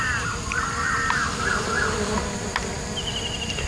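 Dwarf honeybees buzzing as they forage on the flower heads, in a wavering tone that comes and goes. A short, high, falling trill of quick chirps sounds near the end.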